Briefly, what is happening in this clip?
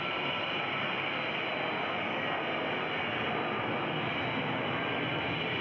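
Light aircraft's piston engine and propeller running steadily at taxi power: a loud, even drone with a faint steady high whine on top.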